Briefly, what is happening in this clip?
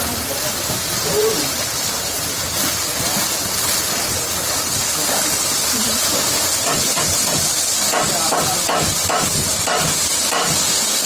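Small waves washing and fizzing against a seawall and shore, with wind hiss on the microphone.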